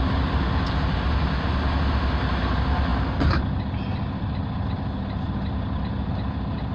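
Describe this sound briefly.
Truck's diesel engine idling steadily, heard from inside the cab.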